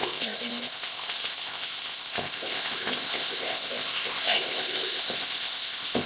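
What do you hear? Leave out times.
Chopped onions sizzling in hot oil in a steel karahi, stirred with a wooden spatula that knocks and scrapes against the pan now and then.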